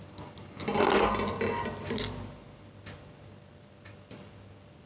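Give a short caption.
Irregular small clicks and taps of metal tweezers and small parts handled on the aluminium plate of an LED bulb's MC PCB.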